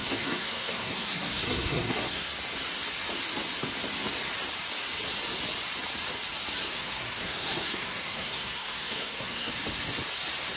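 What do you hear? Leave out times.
LSWR T3 class 4-4-0 steam locomotive No. 563 working a train under steam: a steady hiss with the locomotive's running noise, heard from on board the engine, with a few heavier low surges along the way.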